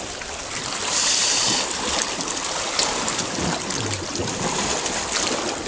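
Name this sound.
seawater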